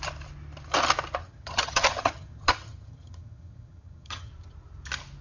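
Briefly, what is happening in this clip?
Small diecast toy cars being handled.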